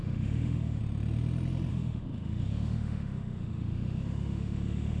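Toyota Land Cruiser Prado's engine running at low revs as the 4WD crawls over rocks. It makes a steady low rumble whose revs rise and ease slightly.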